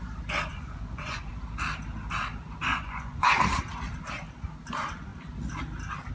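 A bully-breed puppy making short huffing, grunting vocal bursts about twice a second as it leaps at a stick, with one loud bark about three seconds in.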